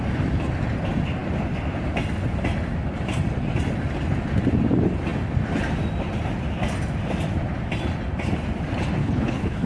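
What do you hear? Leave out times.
Norfolk Southern freight train's covered hopper cars rolling past.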